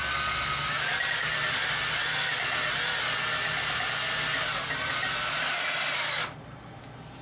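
Electric drill spinning a stirring rod in a carboy of wine, a steady motor whir over churning liquid, degassing the wine and mixing in the clearing agent; it stops abruptly about six seconds in.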